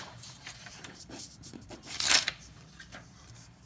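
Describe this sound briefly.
Sheets of paper being handled and shifted.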